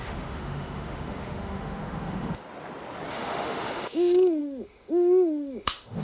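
Owl hooting twice, two arched hoots about a second apart, after a soft rushing hiss that swells and fades. A sharp click comes just before the end.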